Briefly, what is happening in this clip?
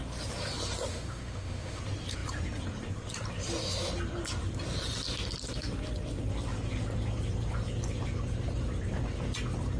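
Close-up eating sounds of rice and curry being eaten by hand: many scattered wet clicks and smacks from fingers mixing the food and from chewing, over a steady low hum.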